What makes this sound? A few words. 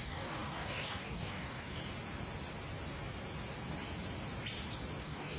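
insects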